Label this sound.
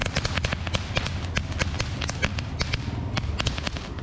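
firecracker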